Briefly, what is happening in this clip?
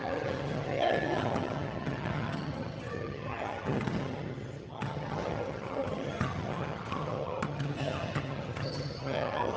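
Basketball bouncing on a hardwood gym floor at irregular moments, with indistinct voices talking throughout in a large gymnasium.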